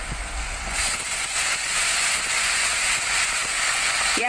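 Hot oil and spice masala sizzling in a kadhai; about a second in, the sizzle turns louder and crackly as the freshly washed hadga (agati) flowers go into the pan and are stirred.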